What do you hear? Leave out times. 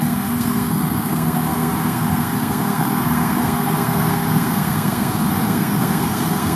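A steady engine hum, as of a motor idling, with a constant hiss over it.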